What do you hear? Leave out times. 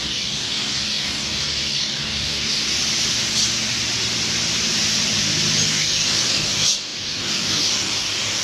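Heavy rain and tyres hissing through water on a wet road as traffic passes, a steady loud wash of spray noise.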